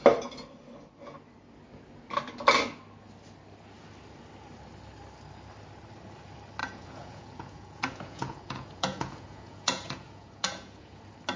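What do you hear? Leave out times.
Wooden spoon stirring pork adobo with potatoes and carrots in a non-stick pan, giving irregular knocks and scrapes against the pan.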